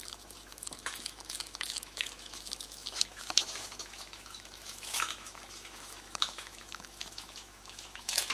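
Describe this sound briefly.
Small dogs gnawing and crunching whole raw chicken bones, with many sharp, irregular cracks of bone breaking between their teeth.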